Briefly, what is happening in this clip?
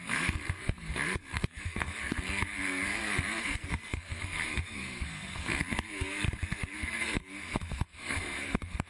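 Motocross dirt bike engine, recorded from the rider's helmet camera, revving up and dropping back again and again as the rider accelerates and shifts around the track.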